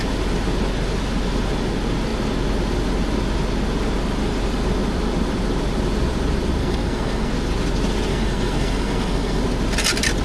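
Car engine idling, heard from inside the cabin as a steady low rumble, with a few sharp clicks about nine and a half seconds in.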